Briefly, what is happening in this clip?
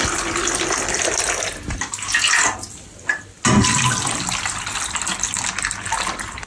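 Pickling brine poured from a ladle and from a pot into glass jars of vegetables, the liquid splashing and trickling in several short stretches separated by abrupt breaks.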